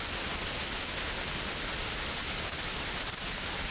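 Steady hiss of the microphone and recording noise floor, with a few faint mouse clicks in the second half and a sharper click at the end.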